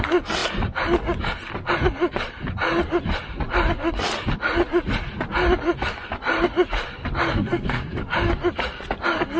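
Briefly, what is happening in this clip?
A runner at sprint pace breathing hard in a steady rhythm, with quick, even footsteps on asphalt.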